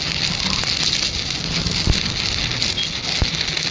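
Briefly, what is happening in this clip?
Electric arc welding crackling and sizzling.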